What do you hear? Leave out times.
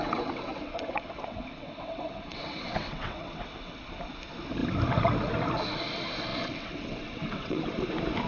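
Scuba diver breathing through a regulator, heard underwater.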